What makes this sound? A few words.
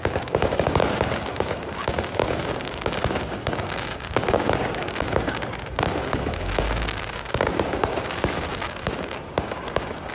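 fireworks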